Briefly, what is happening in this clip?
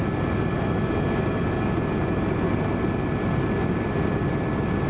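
Tour helicopter's engine and rotor noise heard from inside the cabin: a steady drone with a few faint, steady whining tones above it.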